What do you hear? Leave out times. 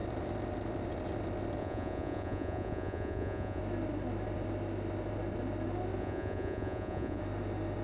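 A 50 W CO2 laser cutter running a job in MDF: a steady hum and whir of the machine and its fume extractor.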